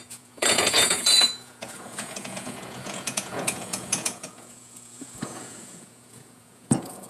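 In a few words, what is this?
lathe chuck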